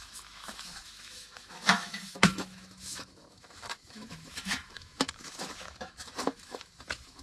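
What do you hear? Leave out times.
Single-wall black stove pipe being pressed together along its snap-lock seam on bubble wrap: scattered sheet-metal clicks and clanks.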